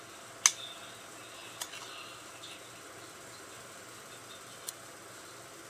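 Steady low room hum with a few sharp clicks: a loud one about half a second in, and two fainter ones later.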